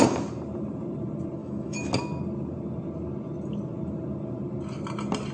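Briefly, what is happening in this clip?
Kitchenware clinking and knocking as a glass baking dish and a large mixing bowl are handled and food is scooped between them. The knocks come irregularly.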